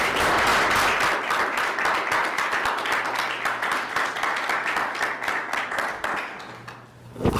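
Audience applauding, the clapping thinning and dying away about six and a half seconds in. A short thump follows near the end.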